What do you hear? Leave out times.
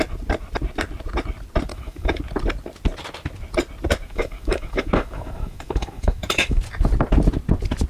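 Hand tools and rubber working a motorcycle front tire loose from its wheel rim.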